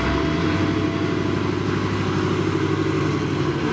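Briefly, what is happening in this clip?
A Ford F100 pickup's Cadillac CTS-V V8 running as the truck drives.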